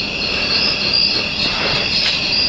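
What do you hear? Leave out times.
Night chorus of crickets and other insects, a steady, rapidly pulsing high chirring.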